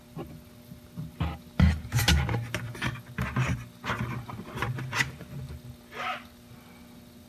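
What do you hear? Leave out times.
Transmission fluid being poured from a plastic jug into a plastic funnel.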